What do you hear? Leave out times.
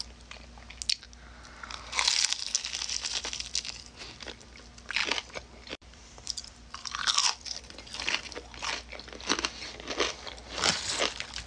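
Close-miked crunching and chewing of a crispy breaded chicken tender.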